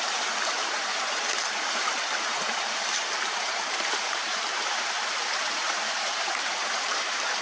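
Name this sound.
creek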